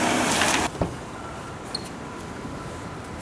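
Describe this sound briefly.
Minivan driving up a paved driveway.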